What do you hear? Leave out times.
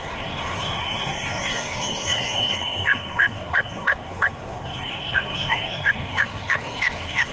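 Slate pot turkey calls scratched with wooden strikers: two callers trading runs of hen yelps, five to seven sharp notes at a time, with higher scratchy calling between the runs, imitating a flock of hens.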